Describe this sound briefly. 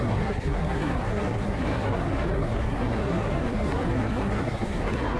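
Wind buffeting the microphone over the steady running noise of a Mumbai suburban local train, heard from on board.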